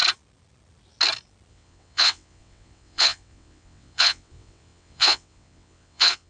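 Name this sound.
clock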